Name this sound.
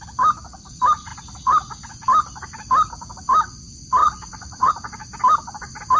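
waterhen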